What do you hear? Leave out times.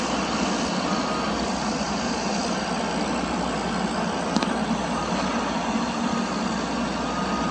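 Steady rumble of road traffic.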